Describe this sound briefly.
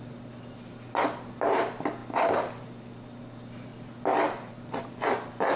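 Metal teaspoon scraping across a plastic cutting board, scooping shaved white chocolate and dropping it into a small glass: short, irregular scrapes in several bunches with pauses between.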